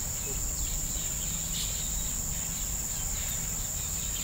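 Steady, high-pitched drone of insects chirring without a break, over a faint low background hiss.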